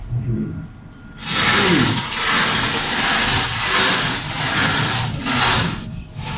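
Wire bingo cage cranked round, the balls tumbling inside it; the turning starts about one and a half seconds in and runs on loud and continuous, with a couple of short breaks.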